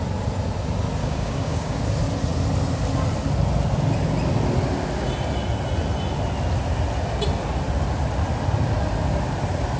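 Steady street traffic noise: a low rumble of passing vehicles.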